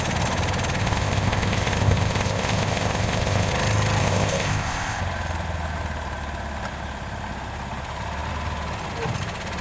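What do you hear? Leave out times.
Small engine of an Argo 6x6 amphibious ATV running hard as it churns through mud on chained tires, with a rattling low rumble.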